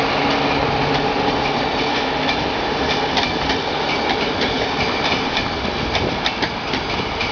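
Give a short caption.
CFR class 060-EA electric locomotive passing close by with a passenger train.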